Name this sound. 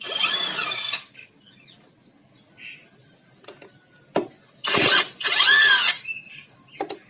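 impact driver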